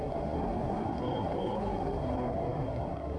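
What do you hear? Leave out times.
Wind noise buffeting the camera microphone during a parachute descent under canopy.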